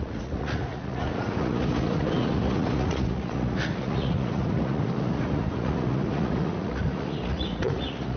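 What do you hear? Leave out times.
Wind buffeting the microphone: a rough, low rumbling noise with scattered small knocks.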